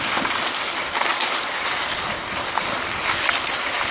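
Mountain bike rolling along a dirt trail: a steady rush of tyre and wind noise with a few sharp clicks and rattles from bumps, the loudest about one and a half seconds in.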